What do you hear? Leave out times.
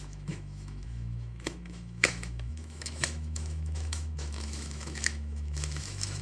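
Plastic shrink-wrap being peeled and torn off a hardcover book: crinkling and crackling with sharp snaps.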